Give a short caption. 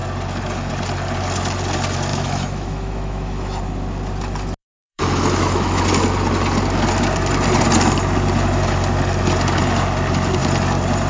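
Sonalika DI 32 RX tractor's diesel engine running steadily under load while its rear rotavator churns through soil.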